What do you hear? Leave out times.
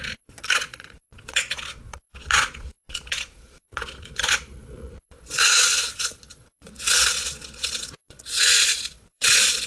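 Small plastic beads poured and dropped into the compartments of a clear plastic bead organizer box.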